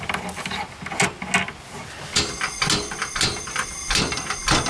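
Propane hose fitting being screwed onto a camp stove, then the stove's push-button igniter clicking about five times, roughly twice a second, with the burner not yet catching.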